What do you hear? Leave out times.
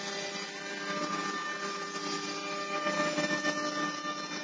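CNC wood router spindle driving an angle-head cutter, machining slots into the side of a wooden block: a steady whine of several tones over a high hiss that swells and eases as the cutter works through the wood.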